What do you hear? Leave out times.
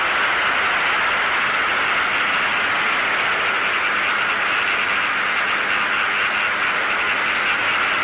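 DJI F550 hexacopter's six motors and propellers running steadily while it hovers, heard as a loud, even rushing noise through the camera mounted on the craft.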